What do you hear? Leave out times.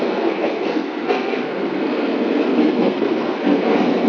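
A moving passenger train heard from inside the carriage.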